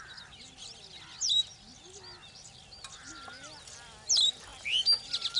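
Asian pied starlings calling: a busy mix of whistles and chatter, with loud, sharp chattering calls about one and a half seconds in and again over the last second and a half.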